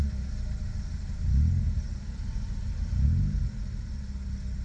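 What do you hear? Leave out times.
Low, steady rumble of a car's engine and road noise, heard from inside the cabin.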